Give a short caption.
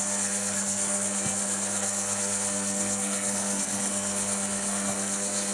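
Chester DB10 bench lathe running, its motor and spindle giving a steady hum.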